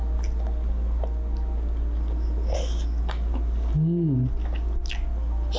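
Close-up mouth sounds of a man eating chicken off the bone: wet chewing with a few sharp, crunchy bites. A short hummed 'mm' comes about four seconds in.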